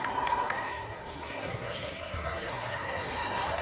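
A basketball being dribbled on a hardwood gym floor, with spectators' voices carrying through the hall.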